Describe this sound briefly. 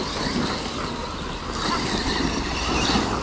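Large electric RC trucks racing on a dirt track: a steady mix of motor whine and tyres churning dirt, with wind on the microphone.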